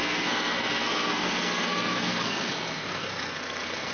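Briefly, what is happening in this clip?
Tractor engine running at idle, a steady low drone whose note changes abruptly at several points.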